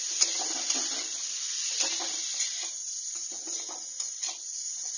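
Chopped tomatoes, capsicum and onion masala sizzling in hot oil in a metal kadhai, with a metal spatula scraping and stirring against the pan in repeated irregular strokes.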